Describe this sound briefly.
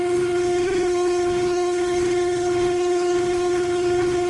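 Router mounted in a router table, fitted with a round-over cutter, running at speed with a steady high whine while small wooden pieces are fed past the bit, with dust extraction through the fence hose.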